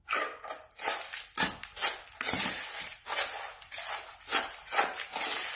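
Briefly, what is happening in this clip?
Metal spoon stirring dry crushed biscuit crumbs in a plastic bowl.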